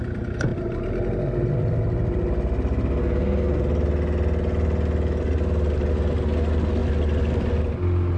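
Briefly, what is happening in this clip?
Small boat's engine running steadily after a cut.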